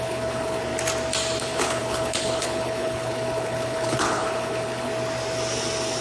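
Latches of an aluminium-framed carrying case being flipped open and the lid lifted: a quick run of sharp metal clicks, then one louder click about four seconds in. A steady hum with a constant tone runs underneath.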